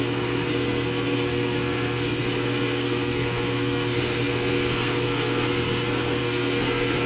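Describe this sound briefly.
Steady low hum of a running motor or fan, holding several fixed pitches over a faint hiss, with no change in level.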